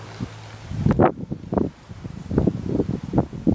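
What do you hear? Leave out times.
Wind buffeting the phone microphone.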